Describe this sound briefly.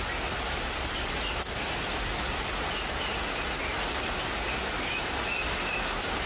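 Steady rain falling on palm fronds and leafy trees, a constant hiss with scattered sharper ticks of individual drops.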